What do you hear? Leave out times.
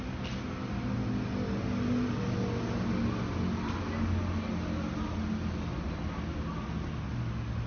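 Motor vehicle engine noise from road traffic.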